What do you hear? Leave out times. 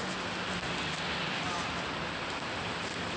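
Steady city street noise with traffic sound, broken by a few short clicks.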